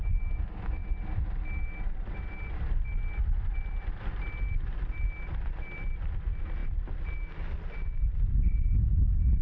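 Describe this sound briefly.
Scania route bus reversing.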